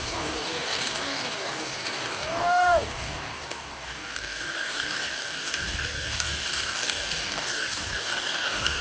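Electric drivetrain of a radio-controlled truck whining steadily under load as it drags a weighted pull sled on a chain across dirt. A short rising-and-falling tone, the loudest moment, comes about two and a half seconds in.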